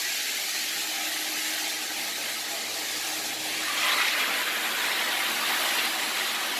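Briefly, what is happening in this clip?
Wet-vac extractor running, sucking air and flood water off a concrete floor through a small water claw tool on its hose: a steady, high hiss.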